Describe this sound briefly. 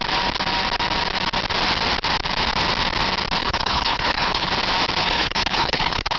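Loud, steady wind rush over the microphone of a camera riding on a motorcycle at road speed.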